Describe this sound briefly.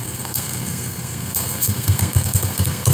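Typing on a computer keyboard.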